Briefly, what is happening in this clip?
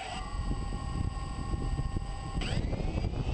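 DJI Phantom quadcopter's four motors and propellers spinning up from a standstill with a sudden start.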